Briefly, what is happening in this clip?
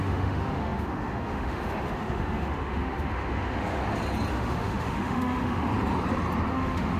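Street ambience beside a busy road: steady passing car traffic mixed with people talking nearby.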